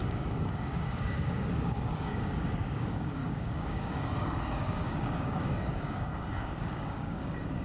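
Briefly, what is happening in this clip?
Jet airliner engines running with a deep rumble and a whine that rises in pitch.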